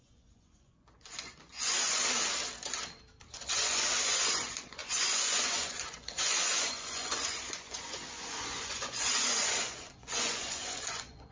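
Domestic knitting machine carriage being pushed back and forth along the metal needle bed, knitting rows: a run of rasping, sliding sweeps, each under a second, starting about half a second in.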